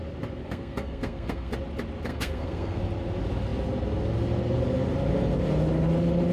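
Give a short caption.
Freightliner Cascadia semi-truck driving at highway speed: deep engine and road rumble, with the engine note falling and later rising in places.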